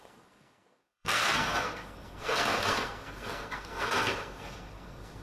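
Curtain being pulled along its rail at a window: a sudden rasping slide, then two more softer swells about a second and a half apart.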